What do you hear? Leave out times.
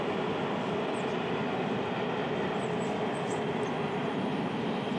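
Electric train running away along the track.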